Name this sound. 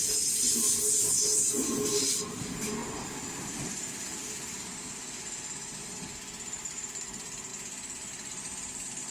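train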